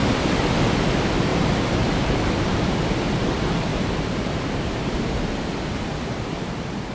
Hurricane Sandy, Fort Greene, Brooklyn, NY, USA - Hurricane Sandy
Hurricane Sandy, Brooklyn, New York. Corner of Fulton and Clermont Ave. 8:22 PM, 29 October, 2012. Wind in leaves of trees, sirens, wind whistling through buildings and wires. Metal clanking.
29 October 2012